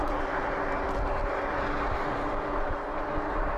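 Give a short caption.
Lectric e-bike being ridden: wind rumbling on the microphone over tyre and road noise, with a steady whine of several tones from the hub motor.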